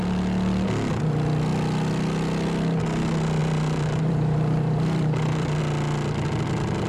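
Harley-Davidson Fat Bob 114's Milwaukee-Eight V-twin running under way through a Vance & Hines full exhaust system. The engine note is steady and drops in pitch about half a second in, then again near the end.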